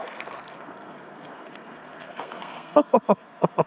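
Steady wind and river-water noise, then about three seconds in a quick run of about seven short, loud whoops from the fisherman's voice as he fights a hooked salmon.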